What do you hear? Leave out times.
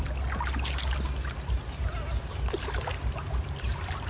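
Shallow stream water splashing and sloshing in irregular bursts as a wooden stick is pushed and pulled through it, over a steady low rumble.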